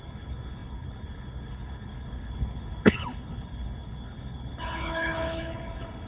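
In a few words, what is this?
train horn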